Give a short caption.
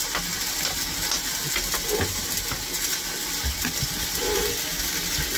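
Cooking oil sizzling on a hot fireman's shovel: a steady hiss broken by scattered small crackles.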